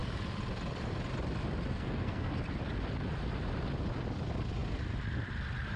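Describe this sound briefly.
Go-kart engine running on track, a loud, steady drone heavy in rumble.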